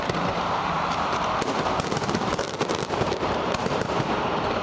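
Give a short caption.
Fireworks display going off: a dense, continuous crackle of many overlapping pops and bangs.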